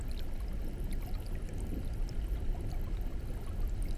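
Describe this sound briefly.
Fish-tank water bubbling steadily, with a low rumble underneath and scattered small pops.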